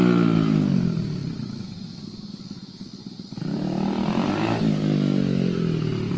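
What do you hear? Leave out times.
Honda XR100R dirt bike's small single-cylinder four-stroke engine revving up and backing off several times as it rides by, its pitch climbing and dropping with each pull.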